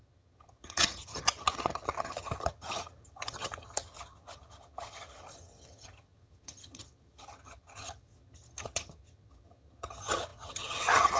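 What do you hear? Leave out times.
Hands opening a cardboard condom box and pulling out its contents: cardboard flaps, foil condom wrappers and a paper leaflet rustling and crinkling in irregular bursts with short pauses between.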